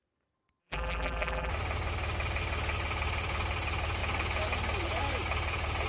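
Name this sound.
tractor engine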